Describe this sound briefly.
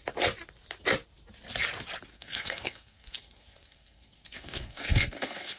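Glossy slime being worked by hand, giving irregular sharp pops and clicks between stretches of soft, sticky crackling.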